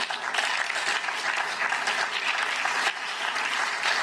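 Applause from a seated group of parliamentarians: many hands clapping steadily.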